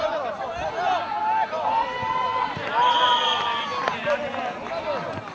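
Several children's voices shouting and calling at once across a football pitch. A short, shrill whistle blast sounds about two and a half seconds in.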